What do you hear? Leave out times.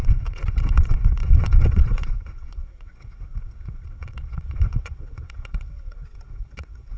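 A GoPro in its housing on a miniature schnauzer's harness, jostled and rubbed as the dog moves, giving irregular low thumps and rattles.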